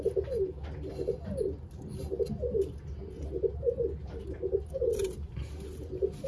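Racing pigeon cooing: a low, warbling coo repeated over and over in short phrases.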